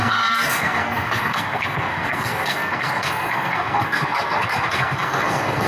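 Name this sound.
passenger train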